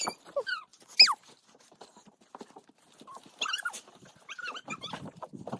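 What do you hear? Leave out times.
Short high squeaks and a few light knocks as a barefoot child scrambles up a plastic playground slide.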